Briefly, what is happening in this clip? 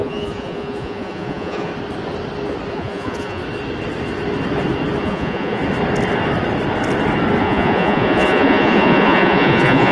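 Twin jet engines of a Boeing 767-300 airliner at takeoff power.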